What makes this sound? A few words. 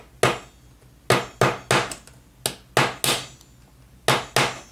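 pliers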